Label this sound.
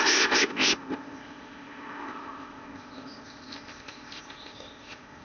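drill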